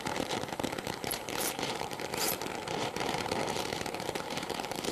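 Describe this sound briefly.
Brazing torch flame hissing steadily on hot cast iron as a bronze rod is melted into the joint, with scattered sharp crackles and pops.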